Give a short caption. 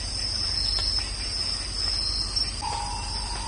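Insects, crickets or cicadas, keep up a steady high-pitched trill. Over it, birds call again and again.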